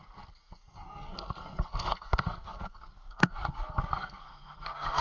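Pool water sloshing and splashing right at a handheld GoPro in its waterproof case, held at the water's surface, with irregular sharp knocks as it is handled. The sloshing gets louder near the end.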